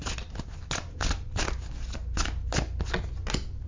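A deck of tarot cards being shuffled by hand: a quick, irregular run of soft card flicks and slaps, about four or five a second.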